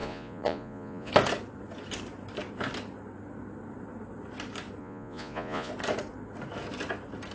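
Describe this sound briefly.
Scattered plastic clicks and knocks as the casing and parts of an old rechargeable fan are handled and taken apart.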